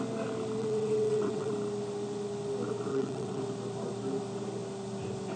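A steady tone slowly falling in pitch, with a faint low hum beneath it.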